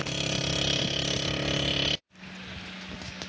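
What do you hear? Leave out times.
Motorcycle engine running steadily under way, heard from the bike as it is ridden.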